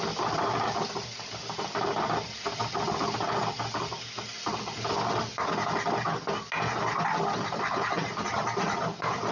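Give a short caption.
Tomatoes cooking in an aluminium kadhai, stirred and scraped with a spoon against the metal pan over a steady hiss.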